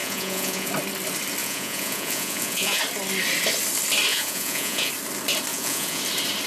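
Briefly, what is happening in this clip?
Stir-frying in a wok: a metal spatula scraping and clinking against the pan.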